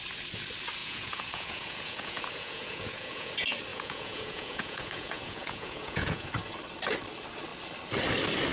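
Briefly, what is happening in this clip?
Small clicks, taps and plastic rustles from hands handling the opened laptop's keyboard, film sheet and palm-rest parts.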